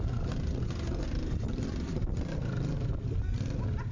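Motorcycle-based trike's engine running loudly and steadily as it rides forward under power.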